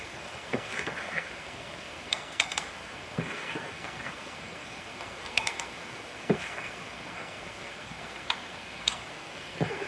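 Metal spoon tapping and scraping against a small glass latch-top mason jar and a mixing bowl as oat mixture is spooned in: scattered quiet clicks and knocks, a few close together.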